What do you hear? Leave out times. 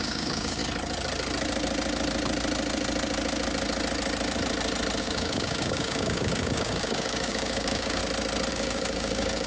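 Isuzu Elf truck engine idling steadily, heard up close in the engine bay.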